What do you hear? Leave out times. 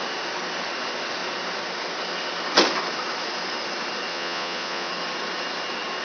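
Steady background noise of a high-rise construction site above the city.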